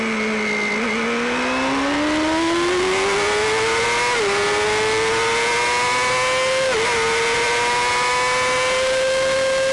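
1990 Honda CBR250RR's 250 cc inline-four engine at racing revs: the high-pitched note drops as the bike slows into a corner, then climbs as it drives out. Two quick dips in pitch a few seconds apart mark upshifts, and the note then holds fairly level, over a steady rush of wind.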